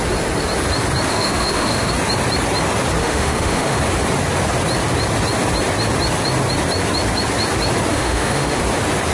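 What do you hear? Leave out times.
Night forest ambience: a steady hiss.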